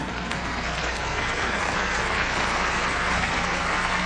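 Audience applauding steadily after a point in a sermon, growing slightly louder.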